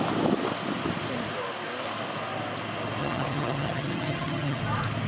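Indistinct, faraway voices over a steady low hum of idling vehicles.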